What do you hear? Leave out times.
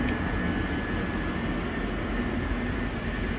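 A ČD class 640 RegioPanter electric multiple unit standing at a platform.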